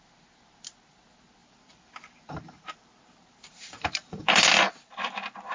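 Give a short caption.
Small plastic and metal parts of a G19-style airsoft pistol being handled and fitted together on a wooden table: scattered light clicks.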